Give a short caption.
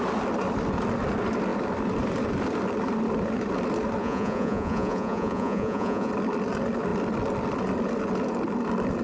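Steady running noise of a vehicle in motion: a constant low hum with an even rushing noise over it, unchanging throughout.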